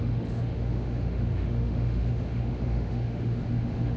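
Steady low hum with a rumble underneath: background room noise.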